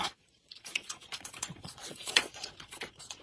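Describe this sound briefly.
Close-miked chewing and mouth clicks of people eating soft steamed buns, with many small sharp clicks.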